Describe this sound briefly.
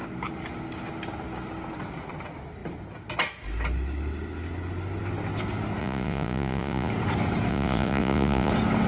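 1997 Dresser TD12-CXP crawler dozer's Cummins 5.9 inline-six diesel running under load as the machine works uphill.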